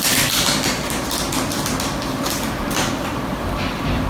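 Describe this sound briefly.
Foil Pokémon card booster pack being handled and torn open: scattered sharp crinkles and crackles of the wrapper.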